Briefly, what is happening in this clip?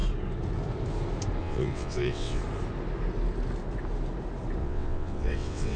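Steady road and wind noise inside the cabin of a Tesla Model Y at motorway speed, about 120 to 130 km/h, as a low, even rumble with no engine sound.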